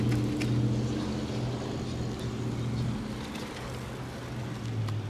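Steady low engine hum of a nearby road vehicle, slowly fading, with a few faint clicks.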